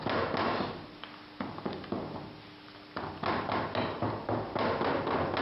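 Molding sand being rammed down by hand in a steel casting flask: runs of short dull knocks, about three or four a second, a short run near the start and a longer one in the second half.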